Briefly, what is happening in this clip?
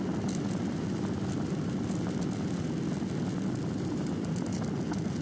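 Jet airliner's engines and airflow heard from inside the cabin as a steady low rumble while the plane taxis.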